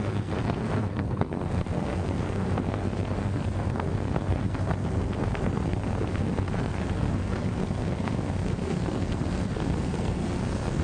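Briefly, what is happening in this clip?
Drone's propellers whirring steadily, with wind rushing over the microphone.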